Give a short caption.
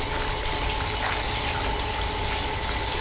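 Water running steadily from a garden hose into a steel basin of apples and pears, splashing over the fruit as it is washed by hand.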